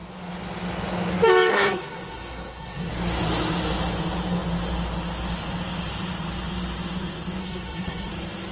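Mack McNeilus front-loader garbage truck driving past on a wet road: its diesel engine and tyre hiss grow louder. About a second in comes a short horn blast of about half a second, the loudest sound. The engine and wet-tyre noise then go on steadily as the truck pulls away.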